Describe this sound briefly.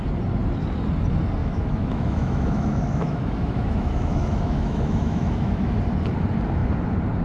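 Street traffic.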